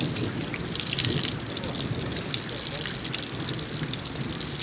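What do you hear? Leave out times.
Steady rain falling, with scattered drops pattering close by.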